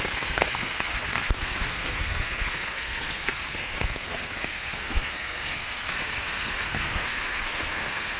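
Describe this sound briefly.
Waterfall splashing down a rock face: a steady rush of falling water, full of small splashes and drips.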